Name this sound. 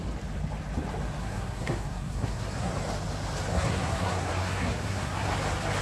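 flowing water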